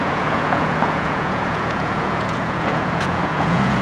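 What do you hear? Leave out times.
A Ford Mustang's engine running as the car pulls out and drives off along the street, with engine and road noise slowly fading.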